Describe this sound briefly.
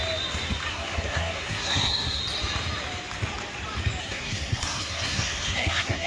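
Basketball bouncing on a hardwood gym floor during a game, with short low thuds throughout, and players' and spectators' voices in the large hall.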